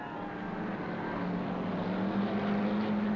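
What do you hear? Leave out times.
Stock car engines running at racing speed.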